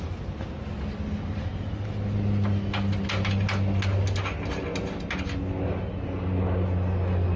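Scattered sharp metallic clinks of bolt and tool hardware at a 4Runner's lower control arm mount, clustered in the middle, over a low motor hum that swells twice.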